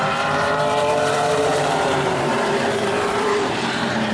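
Several vintage modified stock cars' engines running at race speed as the pack laps the oval, the engine pitch rising and then falling away about three and a half seconds in.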